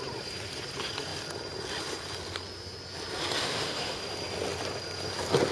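Electric RC scale crawler trucks creeping over dry leaves and dirt: a rustling, crunching noise with a few sharp clicks, busier and louder near the end.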